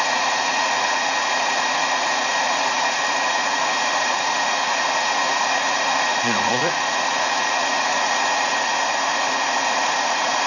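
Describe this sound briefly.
Handheld hair dryer running steadily on its hot setting, blowing onto a 3D printer's extruder assembly to soften hardened PLA: an even rush of air with a thin steady high whine.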